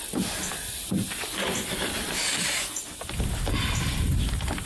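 Paper backing of a large vinyl hood decal rustling and crinkling as it is peeled away, with a plastic squeegee pressing the vinyl onto the hood. A few sharp ticks come early, and a low rumble comes a little past halfway.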